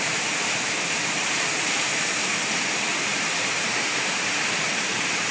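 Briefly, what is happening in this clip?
Steady, even hiss of outdoor ambience, mostly high-pitched, with no distinct events.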